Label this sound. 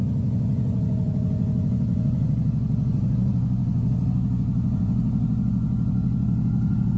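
car engine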